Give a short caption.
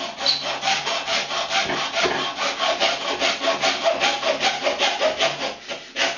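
Hacksaw cutting through the hard plastic housing of an air freshener with quick back-and-forth strokes.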